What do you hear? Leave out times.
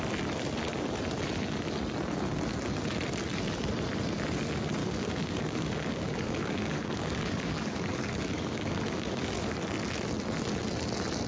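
Long strings of firecrackers going off in a continuous dense crackle of rapid bangs that does not let up.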